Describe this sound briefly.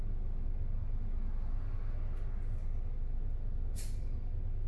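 Steady low rumble of a double-decker bus's engine and road noise, heard from inside on the upper deck.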